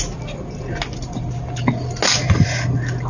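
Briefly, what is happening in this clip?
Person sucking cooked snails out of their shells and eating them.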